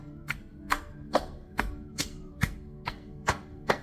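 Open hands slapping the outsides of the thighs in a steady rhythm, about two slaps a second, as a self-massage along the legs.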